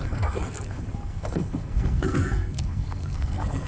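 Kayak paddle strokes: the blades dip into the lake and splash, with water dripping off them, several times over a steady low wind rumble on the microphone.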